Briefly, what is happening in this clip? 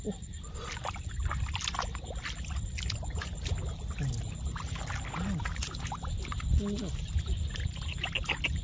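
Hands moving through shallow muddy water, with small splashes and sloshing and scattered light clicks and taps, over a steady low rumble.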